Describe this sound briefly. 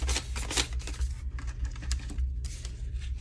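Paper dollar bills rustling and crinkling as they are counted out by hand, in a string of short, irregular paper sounds.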